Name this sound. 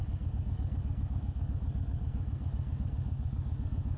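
motorcycle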